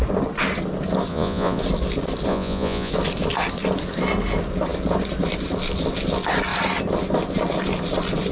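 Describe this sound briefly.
A large kitchen knife slicing through boiled beef shank on a wooden cutting board, with soft cutting and handling noise and a few sharp knocks of the blade striking the board.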